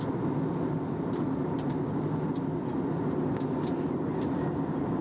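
Steady cabin noise of an Airbus A320-family airliner in cruise: a constant low rush of jet engines and airflow, heard from a window seat inside the cabin.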